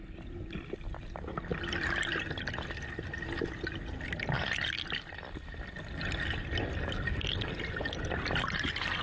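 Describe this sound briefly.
Water sloshing and gurgling around an underwater camera during a free dive, in uneven swells.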